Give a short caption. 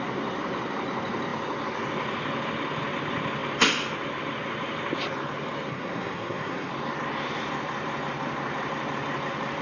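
Diesel semi truck's engine running steadily.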